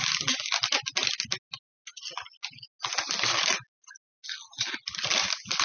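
Crinkling of a potato-chip bag being handled and rummaged in for chips, in three spells with short pauses between them.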